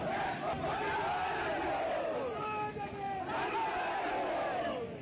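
Crowd of protesters shouting together, many loud voices with long drawn-out calls, cutting off abruptly just before the end.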